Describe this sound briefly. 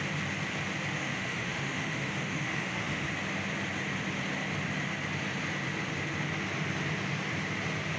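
Circular loom weaving tubular fabric, running steadily and loudly: a continuous machine noise with a steady high tone through it.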